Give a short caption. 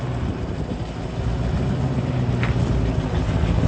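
Feed truck's engine running at low speed as it creeps along a feed bunk delivering feed, a steady low hum that grows louder as the truck comes closer.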